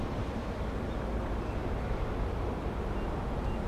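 Boeing 767-300 airliner's twin turbofan engines heard from afar on approach, a steady low rumble, with wind buffeting the microphone.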